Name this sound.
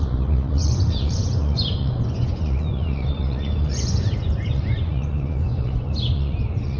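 birds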